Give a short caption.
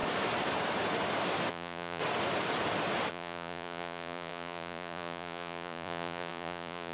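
Small waterfall and forest stream running, a steady, even rush of water with no break.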